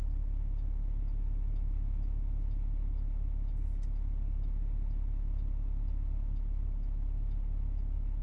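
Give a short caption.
Semi truck's diesel engine idling with a steady low rumble, heard from inside the cab.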